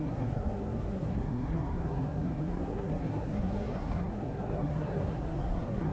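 A boat motor running with a steady low hum, over a low rumble.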